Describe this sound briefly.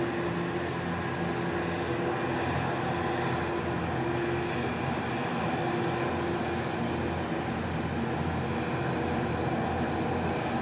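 ATR 72-600 turboprop engine running steadily during pushback: a continuous high whine over a broad rumble.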